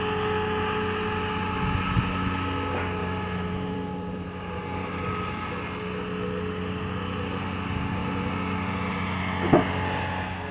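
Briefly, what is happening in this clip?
Align T-Rex 500 electric RC helicopter's motor and rotor whine.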